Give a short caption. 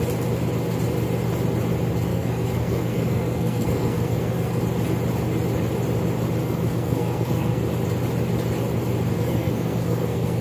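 Air conditioner running with a steady low hum and a constant rushing noise.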